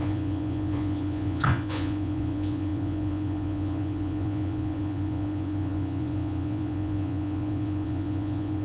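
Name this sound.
hum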